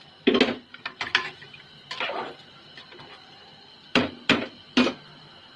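Metal spoon knocking and clinking against the side of a metal cooking pot while stirring rice and moong dal in water: a few sharp knocks, a longer scrape partway through, then three quick knocks a little past the middle.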